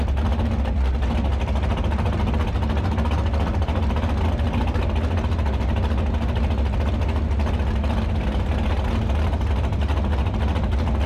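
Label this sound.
swamp buggy engine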